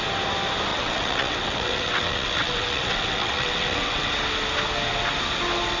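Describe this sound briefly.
Container ship's engine-room machinery running with a loud, steady din.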